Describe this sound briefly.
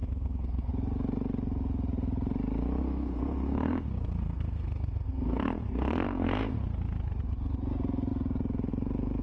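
Suzuki DR-Z400S's single-cylinder four-stroke engine running under way along a dirt trail, heard from a helmet-mounted camera.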